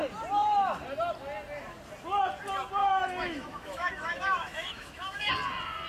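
Several high-pitched voices calling out and shouting, at times two at once, over a light background hubbub of voices.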